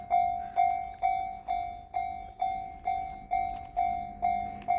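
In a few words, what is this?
crossing bell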